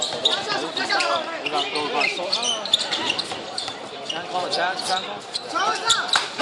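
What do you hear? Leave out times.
A basketball bouncing on a hard outdoor court, with sharp bounces at irregular intervals as it is dribbled and played, over the overlapping chatter of players and spectators.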